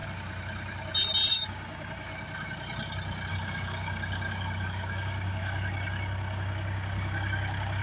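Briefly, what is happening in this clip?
Massey Ferguson 7250 DI tractor's diesel engine running steadily under load while driving a rotavator through the soil, growing louder as the tractor comes closer.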